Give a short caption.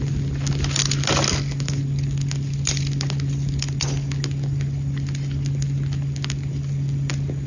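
Small campfire of dry twigs crackling, with sharp irregular snaps and pops over a steady low hum.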